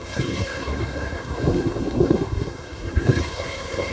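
A sustained siren-like tone made of several pitches held together, sagging slightly in pitch in the second half, over an uneven low rumble.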